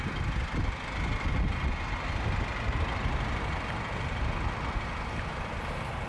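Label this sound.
bus engine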